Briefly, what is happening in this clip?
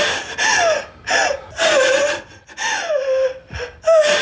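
A person gasping for breath in a rapid series of short, voiced, breathy gasps.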